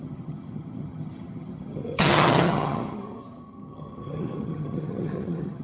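A single rifle shot from a Romanian PSL in 7.62x54R, about two seconds in, loud enough to clip, with a ringing tail that fades over about a second and a half.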